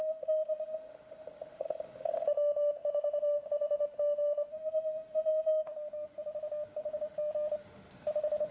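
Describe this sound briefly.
Morse code (CW) heard through a ham radio transceiver on the 17 m band: a single tone keyed rapidly on and off, with band hiss in the pauses between sendings.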